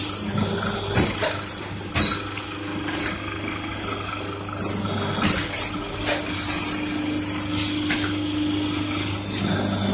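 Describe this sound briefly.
Paper plate making machine at work: a steady motor hum, with frequent metallic clicks and knocks as the die press closes and opens and paper sheets and plates are handled.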